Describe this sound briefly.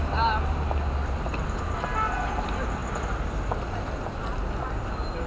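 City street traffic noise.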